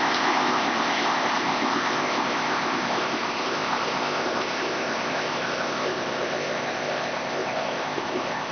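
Steady rush of a small creek's water flowing over a shallow riffle.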